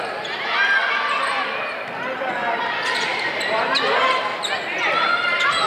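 Indoor volleyball rally: players and spectators calling and shouting over one another, with a few sharp smacks of the ball from about three seconds in.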